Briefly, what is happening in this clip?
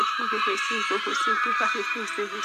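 A voice praying in tongues.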